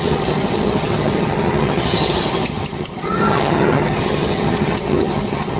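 Electric hair clipper running with a steady buzz as it is passed over a nearly shaved scalp, with a scraping hiss in the first second and a half and again briefly later as the blades cut the last stubble.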